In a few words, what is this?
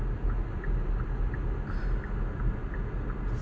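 turn signal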